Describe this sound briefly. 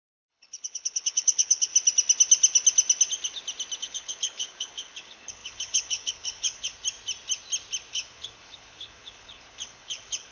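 Lesser spotted woodpeckers calling at the nest hole.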